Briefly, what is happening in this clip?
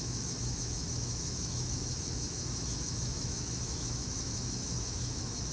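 Steady high-pitched insect chorus over a low steady hum.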